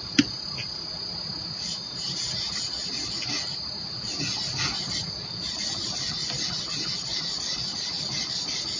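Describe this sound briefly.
A 4 mm chisel being honed on a finishing whetstone.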